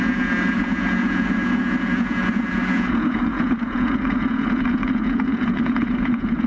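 Engine of a small racing vehicle running steadily at speed, picked up by an onboard camera, with a constant engine note and road and wind noise mixed in.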